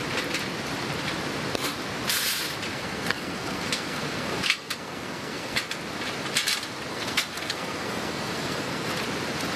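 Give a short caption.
Steady rain falling, with scattered short taps and clicks through it.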